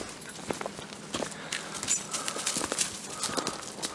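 Irregular footsteps and light crunches on a dry, rocky dirt trail strewn with leaves, from a person walking and two dogs moving about.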